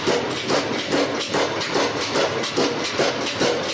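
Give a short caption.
Power hammer striking a hot Damascus steel billet in a fast, even rhythm of blows.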